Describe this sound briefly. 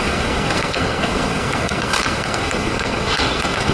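Crinkly plastic blister pack and paper backing of a PEZ dispenser being handled and torn open by hand: scattered crackles and sharp clicks.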